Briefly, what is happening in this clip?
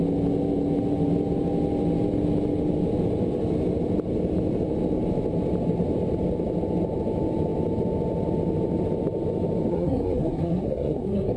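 Helicopter engine and rotor running steadily, heard from inside the cabin.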